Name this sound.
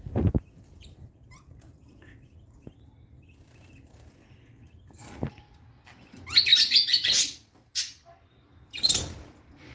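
budgerigar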